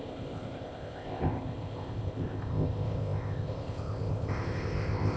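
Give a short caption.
Aircraft engine drone at an air show, steady throughout.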